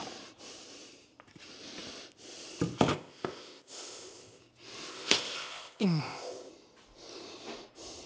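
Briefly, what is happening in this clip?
Hardwood floorboards being laid by hand: scattered sharp knocks as boards are set down and tapped into place, with scraping and rustling between.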